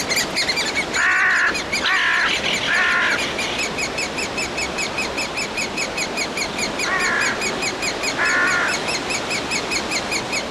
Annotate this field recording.
Lesser-spotted woodpeckers nest. Young chicks in Silver birch nest. Crows. Sea background. Rode NT4